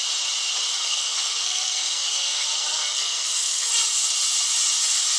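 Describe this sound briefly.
Large sawmill band saw with its blade cutting lengthwise through a thick timber: a steady, loud, hissing saw noise.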